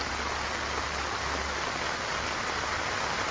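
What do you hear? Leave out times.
Heavy rain pouring down on a flooded street.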